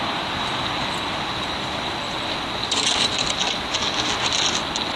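Steady hum of distant road traffic, with a run of sharp crackling and clicking starting about two and a half seconds in.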